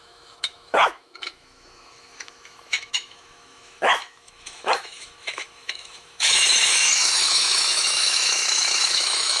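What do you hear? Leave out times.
Boston Terrier barking.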